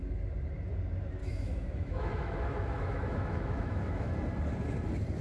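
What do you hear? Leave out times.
Continuously welded rail freight train rolling past.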